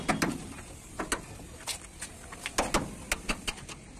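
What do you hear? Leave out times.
Irregular metal-on-metal knocks and clanks, some briefly ringing, from a steel bar and hammer striking a truck's leaf-spring shackle and hanger bracket while it is worked loose.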